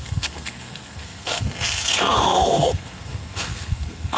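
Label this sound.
call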